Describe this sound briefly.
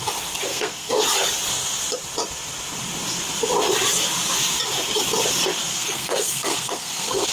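Raw chicken pieces sizzling steadily in a hot tomato masala in a metal pan, while a slotted steel spoon stirs them with repeated scrapes and knocks against the pan.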